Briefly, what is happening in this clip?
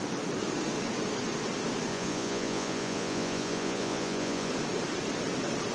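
Air-bubble onion washing machine running: water churning and bubbling hard in its stainless tank as air is blown through it, with rinse water spraying from the nozzle bars over the conveyor. A steady rushing noise that does not change.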